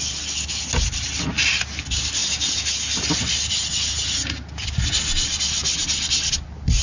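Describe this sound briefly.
Foam ink blending tool rubbed and dabbed over the edges of paper, a soft, continuous scratchy rubbing, as the paper's edges are being inked. Several sharp light knocks come through it at irregular moments.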